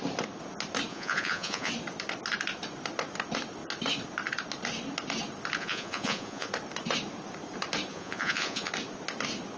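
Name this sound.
RC toy truck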